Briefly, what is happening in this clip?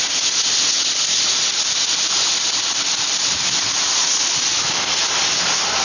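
DT668 steam locomotive passing close by with a loud, steady hiss of steam.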